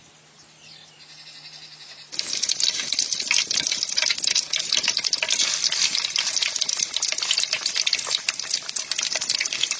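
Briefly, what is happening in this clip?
Stuffed bitter melon rings deep-frying in hot oil.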